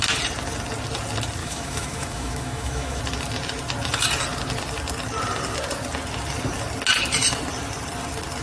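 A metal spoon clinks and scrapes lightly against a bowl while a creamy mixture is spooned out. There are three short clinks, the loudest about seven seconds in.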